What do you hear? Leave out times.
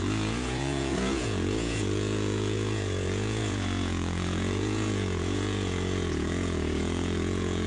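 250 cc Chinese enduro motorcycle engine held in first gear while climbing a snowy hill, its revs rising and falling with the throttle; the bike cannot go higher than first because its gear-shift lever is broken.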